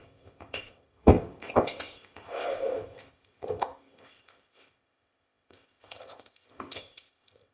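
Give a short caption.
A handheld power tool, such as a cordless drill, runs in two short bursts.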